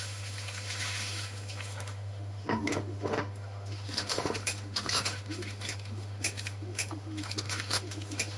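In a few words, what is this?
water pouring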